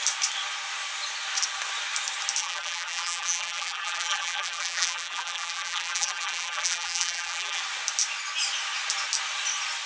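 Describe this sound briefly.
A knife scraping seeds and pulp out of halved bitter gourds on a wooden cutting board: short, irregular scrapes and taps over a steady background hiss.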